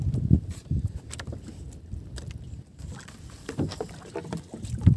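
Water slapping and lapping against the hull of a small outrigger boat, with irregular low knocks and scattered short clicks as the fishing line is handled.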